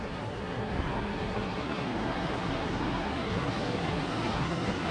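Ocean surf breaking and washing in over the shallows, a steady rushing hiss that grows louder about a second in.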